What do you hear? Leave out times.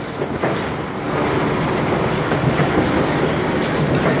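Core veneer composer machine running: a loud, steady mechanical din with frequent short clattering knocks as veneer is fed through, and a faint high whine that comes and goes.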